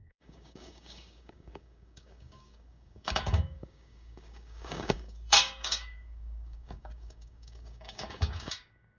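Handling noise: rustling and four short clatters, the loudest a little past halfway through.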